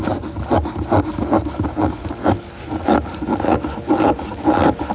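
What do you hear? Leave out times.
PVC male pipe adapter wrapped in Teflon tape being screwed into the plastic bulkhead fitting of a settlement tank: a long run of short plastic scraping and rubbing strokes with clicks as it is turned.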